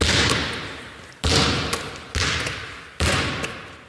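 A basketball bouncing four times, about a second apart. Each bounce is a sharp thump followed by a long echoing tail, as in a large empty gym.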